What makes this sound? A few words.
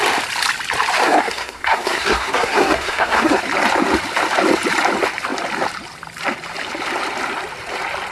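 water splashing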